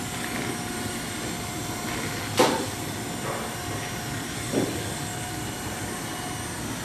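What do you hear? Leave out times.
Corded electric hair clippers running steadily, cutting hair over a comb.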